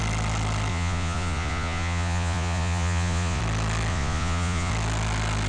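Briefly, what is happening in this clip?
Eicher 480 tractor's diesel engine running loud and steady under load, pulling a loaded trailer through mud.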